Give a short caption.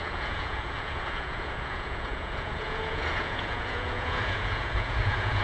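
Vintage Milan Class 1500 "Ventotto" tram approaching and rolling past on its rails.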